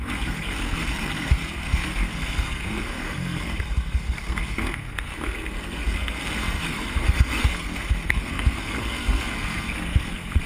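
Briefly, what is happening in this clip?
Dirt bike engine running steadily at speed, heard from the rider's helmet, with wind buffeting the microphone in an irregular low rumble.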